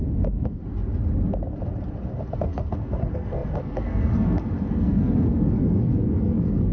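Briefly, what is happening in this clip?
Airbus A319 cabin noise beside the wing.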